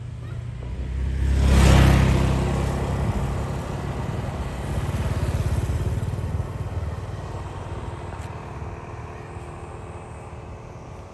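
Motor vehicles passing on the road: one goes by close, loudest about one and a half seconds in, and a second swells and fades around five and a half seconds in.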